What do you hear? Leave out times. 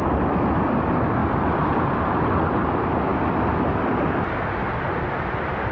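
Shallow mountain stream rushing over boulders and small cascades.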